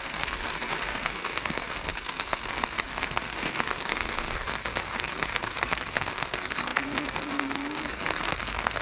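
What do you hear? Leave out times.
Heavy rain falling steadily onto the harbour water and concrete quay: a dense, even hiss of countless drops that holds at one level throughout.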